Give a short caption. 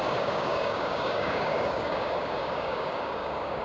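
Four-engined Boeing 747 jet airliner passing low overhead on final approach, gear down.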